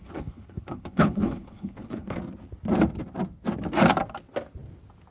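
Irregular knocks, scrapes and rattles as the pebble beach shelf is lifted out of the water feature's tray. The loudest clatter comes about four seconds in, and it dies away near the end.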